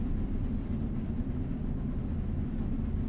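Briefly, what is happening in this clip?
Steady low hum of background noise at an indoor shooting range, with no shot fired.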